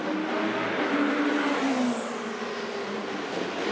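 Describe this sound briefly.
Endurance race cars at full speed on a circuit: several engines sound at once, their notes rising and falling in pitch as the cars pass and shift gear.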